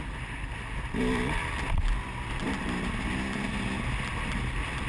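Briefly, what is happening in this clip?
Dirt bike engine revving up and down as the bike rides a rough trail, with wind noise on the microphone. A few sharp knocks cut through.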